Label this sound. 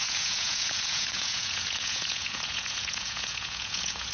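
frying fish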